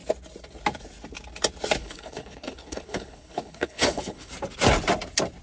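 Cardboard action-figure box being handled and opened: an irregular run of clicks, scrapes and rustles of packaging. The louder knocks come from about four seconds in, as the box is pulled open.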